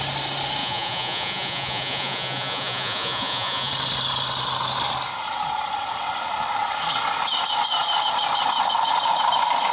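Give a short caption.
16mm-scale live steam garden-railway trains running past: steady steam hiss and the running noise of small wheels on the metal track.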